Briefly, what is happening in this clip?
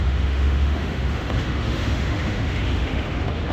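Heavy rain falling on a city street.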